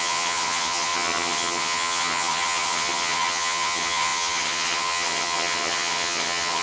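Flux-cored arc welding in progress: the arc makes a loud, steady hiss with no breaks, with a thin steady whine under it.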